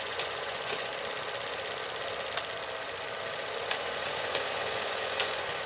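Film projector running: a steady whirring hiss with about seven sharp clicks and pops at uneven intervals.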